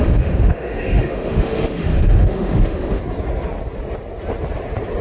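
Car driving: a steady low road rumble with irregular knocks and rattles, the loudest knock a little under 3 seconds in.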